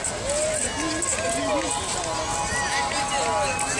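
Indistinct voices of people talking in a crowd, with no clear words, over a steady low background rumble.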